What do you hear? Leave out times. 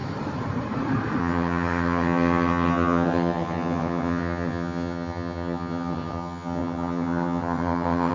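Road traffic noise, heard while moving along a wide city road.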